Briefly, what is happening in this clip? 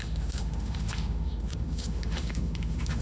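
Plastic Kalkan wet cat-food pouch crinkling as it is handled and squeezed.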